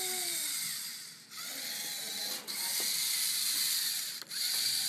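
LEGO Mindstorms NXT robot's electric servo motors and plastic gears whirring as it drives, cutting out briefly three times between moves.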